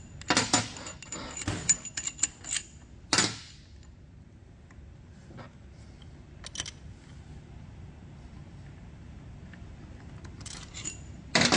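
Loose steel bolts clinking and rattling against each other and a metal workbench as they are taken out of a hydraulic pump's auxiliary pad cover. A flurry of ringing clinks comes first, with a harder knock about three seconds in and another near the end.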